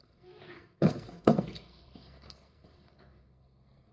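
Three sharp thuds, about half a second in, half a second later and near the end, from a cardboard box tipped over onto paving stones and stepped on.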